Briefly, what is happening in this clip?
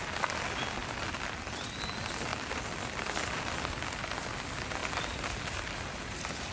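Heavy downpour falling steadily: a dense, unbroken hiss made of countless fine drop impacts.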